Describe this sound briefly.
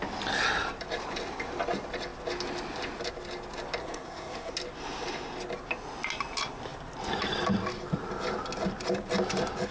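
Irregular metal clinks, knocks and rubbing as a lathe's electric motor is handled against the lathe's metal body and mounting bracket.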